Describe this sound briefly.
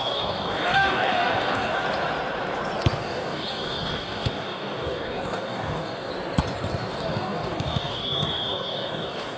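Indoor volleyball court ambience in a large echoing hall: players' voices and calls, with repeated ball bounces and knocks on the hard court floor. A high, thin tone comes and goes many times throughout.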